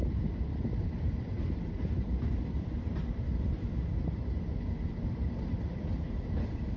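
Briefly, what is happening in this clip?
Class 37 diesel locomotive 37075's English Electric V12 engine running with a steady low drone as it hauls the train, along with the rumble of the coaches on the track.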